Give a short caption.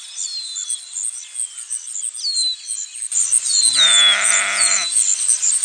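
Countryside ambience fading in: a steady pulsing insect buzz and repeated short bird chirps.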